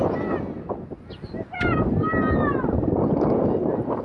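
High-pitched shouts and calls from a soccer field over a general murmur of crowd and field noise. One sharp rising-and-falling yell comes just before two seconds in, followed by a couple of falling calls.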